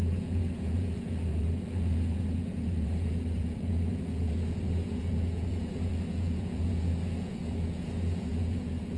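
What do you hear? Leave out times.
Steady low rumble of a 1998 Sea Ray 330 Sundancer's twin engines running as the cruiser moves along at an even speed.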